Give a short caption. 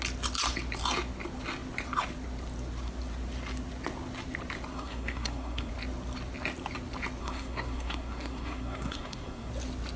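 Close-miked chewing and wet mouth sounds of eating a pulled pork barbecue sandwich with coleslaw, with scattered sharp crunches.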